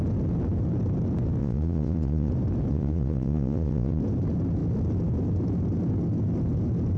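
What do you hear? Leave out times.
Steady low rumble of a jet airliner heard from inside the passenger cabin as it rolls along the ground: engine noise and wheel rumble, even throughout with no rise in thrust.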